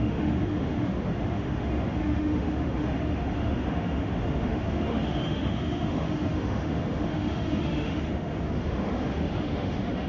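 Moving walkway running: a steady mechanical rumble with a low hum, with faint high squealing tones coming and going.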